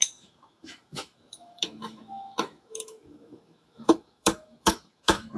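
Sharp metallic clicks and clinks of a socket and ratchet being handled against bolts under a car, irregular at first, then four loud clicks in quick succession about four seconds in.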